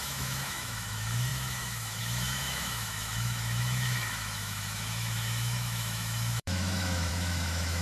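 Off-road 4x4 engine labouring up a steep muddy track, the revs rising and falling as the driver works the throttle. After a sudden cut about two-thirds of the way through, another off-roader's engine runs louder and steadier.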